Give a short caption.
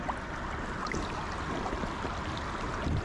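Shallow creek water running steadily over rocks.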